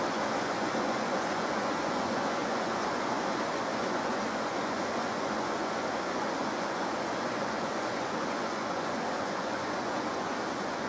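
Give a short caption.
Heavy rain pouring down.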